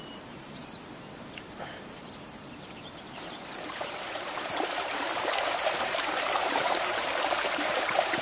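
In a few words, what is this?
stream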